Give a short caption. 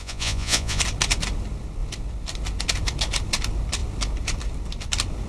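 A 3x3 puzzle cube being turned quickly in a speedsolve, its plastic layers clacking in dense rapid runs.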